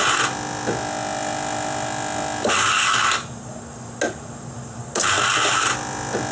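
Idle air control valve stepper motor of a 1997 Nissan Maxima whirring in three short bursts as its shaft moves in and out with the ignition switched on and off, with a sharp click between bursts. The shaft moving shows the valve is working.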